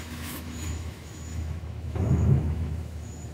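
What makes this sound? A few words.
bird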